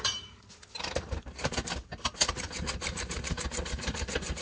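Socket ratchet wrench clicking rapidly and evenly, starting about a second in, as it snugs down a steel pivot bolt on the trailer's dump frame.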